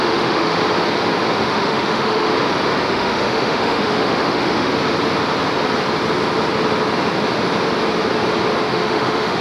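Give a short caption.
Loud, steady din of a bulk carrier's engine-room machinery running, a constant drone with a couple of held hums and no let-up.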